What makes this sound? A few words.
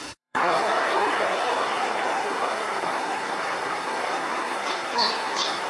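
bird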